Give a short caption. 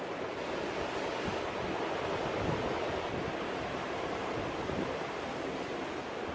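Ocean surf breaking and washing over rocks: a steady rush that swells and eases.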